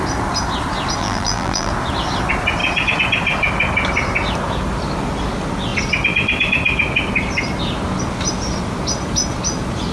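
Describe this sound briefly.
A songbird singing outdoors.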